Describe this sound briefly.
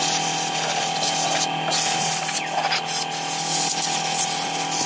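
A hand tool scraping and scrubbing grime off the plastic housing parts of an old Husqvarna chainsaw, in uneven strokes with scattered clicks and knocks.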